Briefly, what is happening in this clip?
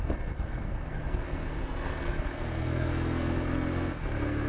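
Voge 300 Rally's single-cylinder engine pulling under load while riding.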